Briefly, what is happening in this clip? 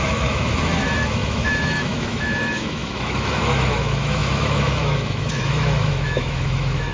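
Heavy diesel construction machinery running at a worksite.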